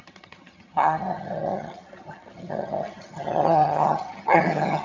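Dogs play-fighting and growling in repeated short bouts, starting about a second in and loudest near the end.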